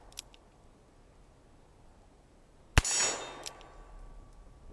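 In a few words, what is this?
revolver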